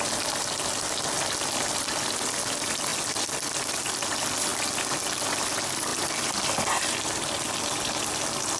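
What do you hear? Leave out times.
Tori (gourd) curry in onion-tomato masala sizzling steadily as it fries in its oil in a pan, the dish cooked through.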